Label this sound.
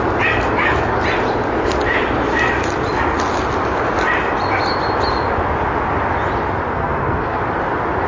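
dog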